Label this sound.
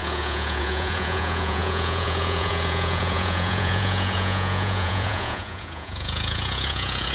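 tractor engine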